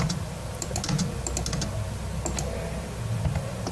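Computer keyboard keys tapped a few at a time, giving scattered separate clicks over a faint low hum.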